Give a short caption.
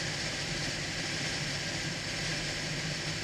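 Triumph Rocket III's three-cylinder engine running steadily at cruising speed, mixed with constant wind and road noise rushing past the bike-mounted microphone.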